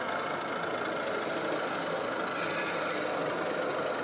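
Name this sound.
model train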